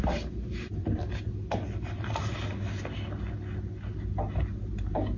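Hands handling clear plastic orchid pots and settling the plants in them. Two light knocks about a second apart near the start, then soft scratching and rustling.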